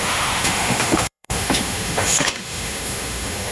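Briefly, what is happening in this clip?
Automated plastic thermoforming and trimming machinery running.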